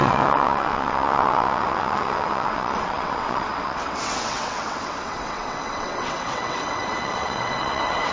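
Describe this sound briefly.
Stockholm metro train running, with steady rumble and high electric motor whine.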